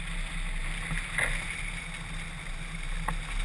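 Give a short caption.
Airflow rushing past a camera mounted on a hang glider's wing in flight.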